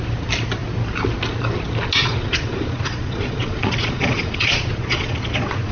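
Close-miked eating sounds: chewing and handling food, heard as scattered soft clicks and crackles, with two louder clicks, one near the middle and one about two-thirds of the way through.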